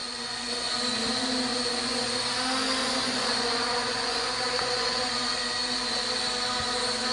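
Small toy quadcopter drone flying, its four motors and propellers making a steady high-pitched buzzing hum that wavers slightly in pitch as it hovers and moves.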